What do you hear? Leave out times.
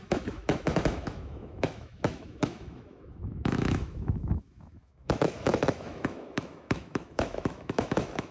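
Consumer firework batteries (compound cakes) firing.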